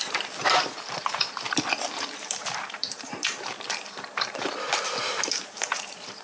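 Irregular clicks and clinks of metal tongs and chopsticks against a stainless steel serving tray and bowls as food is served, with some chewing.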